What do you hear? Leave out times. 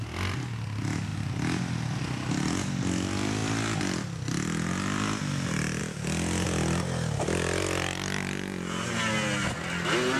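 Dirt bike engines revving hard and passing close by, the engine pitch climbing and falling repeatedly as the riders accelerate, shift and back off.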